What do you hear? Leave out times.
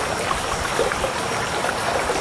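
Shallow forest stream flowing, a steady, even trickle and babble of running water, with a thin, steady high tone faintly above it.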